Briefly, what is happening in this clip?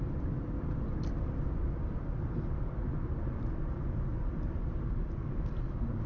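Infiniti Q50 cruising at highway speed: a steady drone of engine and road noise, heard from inside the car.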